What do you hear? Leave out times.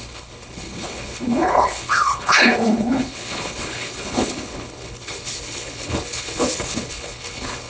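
Puppies playing in straw bedding.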